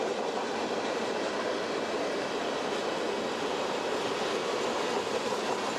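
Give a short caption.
Empty covered hopper cars of a long freight train rolling past: the steady rumble and rattle of steel wheels on the rails.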